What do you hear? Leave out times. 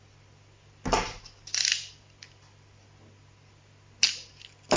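Hands handling wiring and small objects on a tabletop, in short rustling bursts.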